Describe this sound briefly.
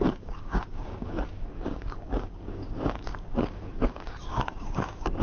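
Close-up crunching and chewing of shaved ice: a dense, continuous run of crisp crunches as packed ice is bitten off a spoon and chewed.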